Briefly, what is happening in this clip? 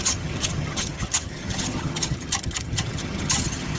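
Metal-mesh beach sand scoop being shaken to sift sand.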